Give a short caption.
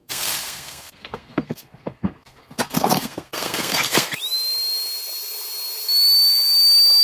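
Household items being handled and set in place: a run of clicks, knocks and handling noises.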